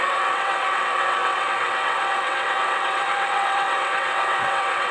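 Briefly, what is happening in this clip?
Small electric motor of a plastic toy pottery wheel running at a steady speed, giving an even high whine.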